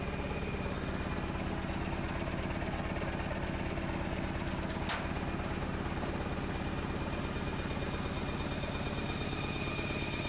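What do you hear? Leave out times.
Belliss & Morcom high-speed steam engine driving its DC generator, running steadily with a rapid, even beat and a steady high whine.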